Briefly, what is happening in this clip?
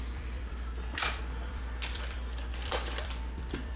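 Plastic shrink wrap crinkling and tearing as a trading-card hobby box is unwrapped, with cardboard box handling and a few sharp snaps. A steady low hum runs underneath.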